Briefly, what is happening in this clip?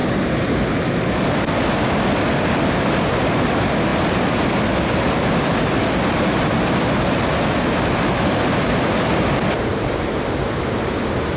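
Floodwater from Ladybower Reservoir's bellmouth spillway (the 'plughole') pouring out of its outlet tunnel into a stone channel: a loud, steady rush of turbulent water.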